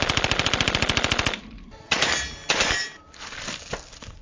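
Submachine gun firing a sustained full-auto burst, about twelve shots a second, that stops about one and a half seconds in. Two shorter loud sharp noises follow about a second later.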